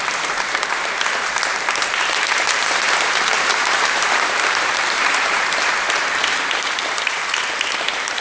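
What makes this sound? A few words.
audience applause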